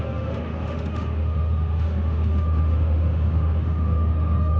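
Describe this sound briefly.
Tractor engine droning steadily inside the cab.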